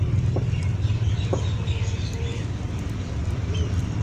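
Small birds chirping faintly and intermittently over a steady low hum, with a few soft taps about half a second, a second and a half, and four seconds in.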